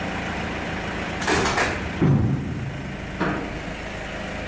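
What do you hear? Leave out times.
A forklift engine running steadily while a used engine hangs from its boom on a chain inside a steel shipping container. Several metal clanks and scrapes come as the engine is moved into place.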